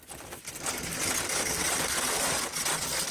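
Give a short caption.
DeWalt planer on its wheeled mobile base being rolled and shoved along, the casters rumbling over the floor, with repeated clunks and knocks.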